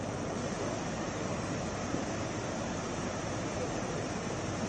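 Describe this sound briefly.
Steady, even rushing noise, like a swollen creek running fast.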